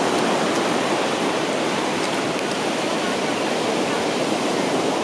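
Steady, unbroken rush of ocean surf washing onto a sandy beach.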